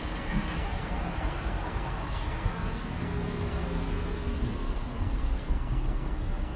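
City road traffic: vehicle engines running with a steady low rumble and a few held hums.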